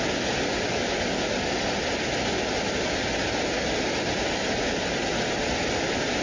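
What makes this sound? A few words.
sleep noise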